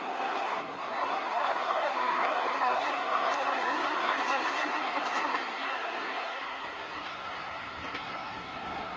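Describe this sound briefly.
A railway level-crossing warning bell rings in quick repeated dings.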